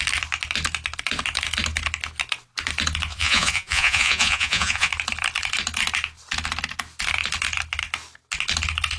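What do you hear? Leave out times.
Fast, continuous typing on a compact mechanical keyboard: a dense run of key clacks in long stretches, broken by several short pauses. Part of it is typed with foam damping fitted inside the keyboard case and part with the case foam removed.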